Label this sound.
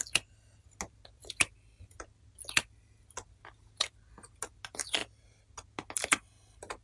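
ice-cube mould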